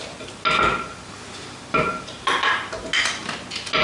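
About five sharp clinks of kitchenware, each with a short ring, spread over four seconds, as glass spice jars and shakers are handled and set down on the worktop.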